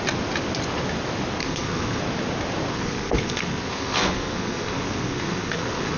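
Small scattered clicks and ticks of a screwdriver working small self-tapping screws out of a plastic electric shaver housing, with one sharper knock about three seconds in and a brief scrape just after, over a steady background hiss.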